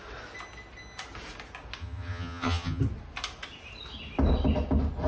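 A few faint clicks and handling noises, then about four seconds in a cordless drill starts up and runs, driving into the back of the vanity cabinet.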